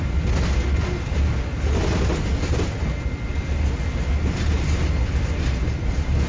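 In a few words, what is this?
bus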